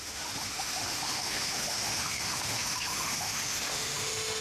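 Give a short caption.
Small garden-pond fountain jet splashing and trickling steadily, fading in from silence.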